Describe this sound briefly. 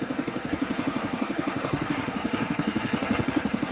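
Homemade engine-driven circular saw ripping coconut-palm wood: the engine runs steadily with a fast even pulse. The sawing grows louder and harsher in long stretches as the wood is pushed through the blade, easing off in between.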